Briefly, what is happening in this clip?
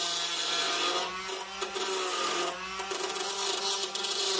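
A few short knocks of handling.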